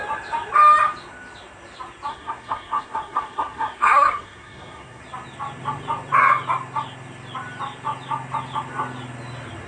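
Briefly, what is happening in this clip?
A hen cackling.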